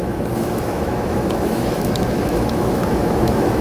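Low, steady room hum, with a few faint small ticks.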